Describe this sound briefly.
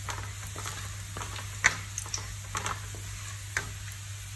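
Garlic and spring onion frying in a wok, stirred with a wooden spatula that clicks and scrapes against the pan.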